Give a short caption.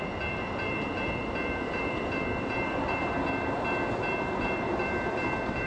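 Railroad crossing warning bells ringing steadily at an activated light rail crossing.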